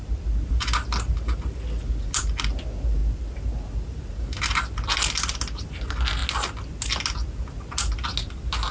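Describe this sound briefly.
Parrots grinding their beaks: faint, dry crunching in short runs of quick clicks, several times over. Beak grinding is the sign that the birds are settled and falling asleep.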